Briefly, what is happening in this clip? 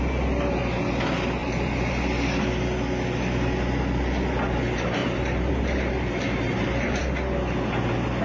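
Excavator's diesel engine running steadily with a low hum and a held tone above it, heard from the operator's cab.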